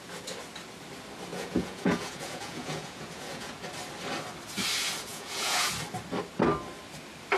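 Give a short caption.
Pieces of wood and clamps being handled on a workbench: scattered knocks and clicks, with a couple of brief rubbing or sliding sounds.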